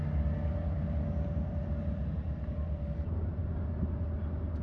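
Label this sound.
machinery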